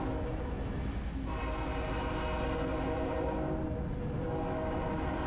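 Freight diesel locomotive's multi-chime air horn blowing long blasts, a steady chord that briefly breaks about a second in and again around three and a half seconds in. Under it is the low rumble of the train running at speed.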